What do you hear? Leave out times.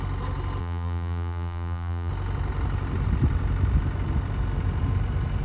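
Mahindra 2538 compact tractor's three-cylinder diesel engine running steadily as the tractor is driven.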